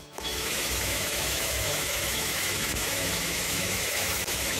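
Pot of water heating on a gas stove, a faint steady hiss of bubbling water, with a few faint ticks.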